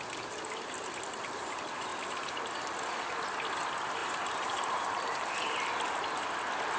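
Water flowing and trickling in a steady rush that grows slowly louder, with faint fine splashy ticks on top.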